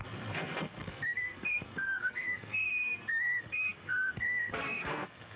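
A person whistling a short, repeated tune of clear, high notes, starting about a second in. Some knocks and bursts of noise come before and during it.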